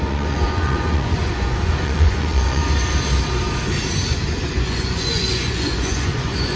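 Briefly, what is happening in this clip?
Freight cars of a CSX freight train rolling past a grade crossing.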